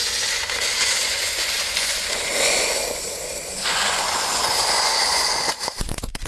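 A firework burning inside an empty aluminium drink can: a loud steady hiss with a faint whistle that changes tone about three and a half seconds in, burning through the can. Near the end comes a rapid string of sharp bangs.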